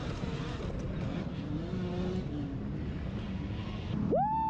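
Steady rushing noise of a dirt bike riding over rough ground. About four seconds in, the 72 V Talaria Sting electric dirt bike's motor gives a loud whine that shoots up in pitch and holds high as the bike accelerates hard.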